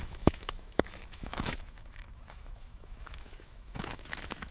path of seasons, frozen meadow, piramida - strange whistle
Maribor, Slovenia, February 2014